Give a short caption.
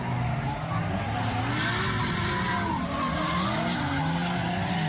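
Two drift cars sliding in tandem: their engines rev up and down over and over as the throttle is worked, over a continuous noise of tyres skidding and squealing.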